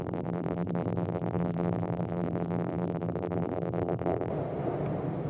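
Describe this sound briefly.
Running noise inside the upper-deck cabin of a JR East E4 series Max double-decker Shinkansen moving along the line.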